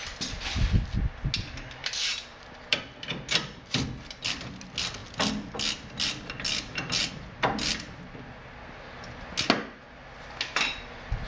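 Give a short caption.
Metal clicks and knocks from hand tools working a C-frame ball joint press on the steering knuckle of a Dana 30 front axle.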